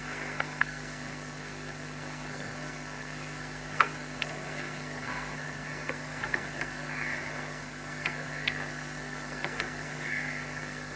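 Small screwdriver tightening a terminal screw on an extension board's wiring, giving faint clicks and scrapes over a steady low hum. One sharper click comes about four seconds in.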